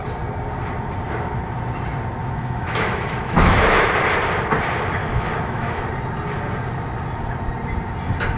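Loud, sudden slurping rush of air at the mouth while eating a spoonful of chili-hot food, starting about three and a half seconds in and fading over about a second, over a steady background hum.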